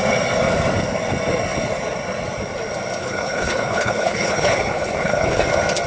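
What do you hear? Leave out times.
Propane torch burning steadily as it preheats the hot bulb of a Lanz Bulldog's single-cylinder semi-diesel before starting.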